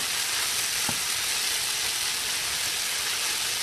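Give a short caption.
Bánh xèo filling of jicama and carrot stir-frying in hot oil in a pan: a steady sizzle, with the stirring utensil knocking against the pan now and then.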